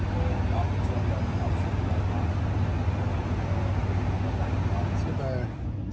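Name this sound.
truck engine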